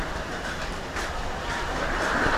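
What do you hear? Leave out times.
Regular footsteps at walking pace on a jet bridge floor, over a steady low hum.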